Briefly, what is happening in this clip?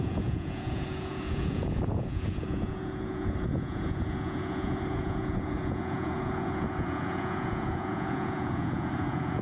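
Fendt 942 tractor's six-cylinder diesel engine running steadily, pulling a Massey Ferguson 2290 big square baler at work in the field, with the baler's machinery adding to the steady drone and a constant whine.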